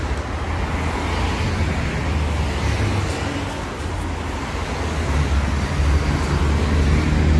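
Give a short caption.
A road vehicle's engine and road noise.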